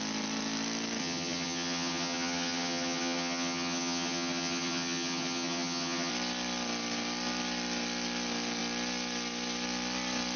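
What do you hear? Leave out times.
A Magnum FS91AR four-stroke glow engine driving a propeller runs at high speed on its break-in run.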